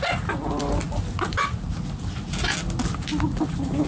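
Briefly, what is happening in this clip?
Backyard chickens clucking softly as they scratch and peck in loose dirt, with many small scratching clicks.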